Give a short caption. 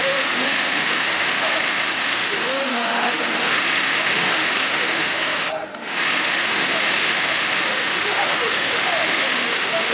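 A yokofuri (swing-needle) industrial embroidery sewing machine running steadily while stitching.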